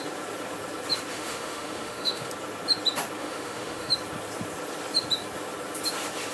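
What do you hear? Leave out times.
Fledgling bulbul calling.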